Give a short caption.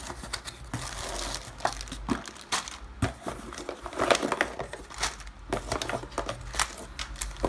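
A clear plastic bag crinkling as it is lifted out of an opened cardboard box and rummaged through, with irregular rustles, taps and clicks of cardboard and charger cables being handled.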